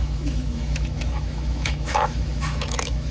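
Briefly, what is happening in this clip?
Plastic LEGO pieces clicking and rattling as they are handled and fitted together: a few scattered sharp clicks over a steady low hum.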